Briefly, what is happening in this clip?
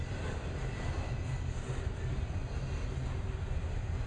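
Loaded double-stack container well cars of a freight train rolling past: a steady, loud rumble of steel wheels on the rails.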